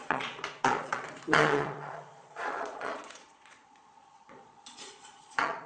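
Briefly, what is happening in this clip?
Handling noise of a plastic-and-metal CCTV bullet camera being turned over in the hands: a series of separate clicks and knocks.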